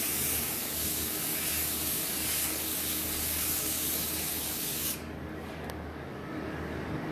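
Paint spray gun hissing steadily as it sprays paint, then cutting off suddenly about five seconds in. A low steady hum continues underneath.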